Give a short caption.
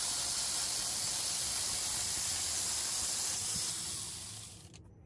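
Angle grinder fitted with a chainsaw bar-and-chain attachment, running at high speed and sawing through logs. It runs in several bursts.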